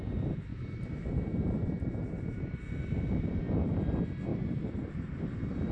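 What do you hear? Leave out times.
Twin turbojet engines of a Northrop T-38 Talon trainer jet at low landing power as it flares and touches down.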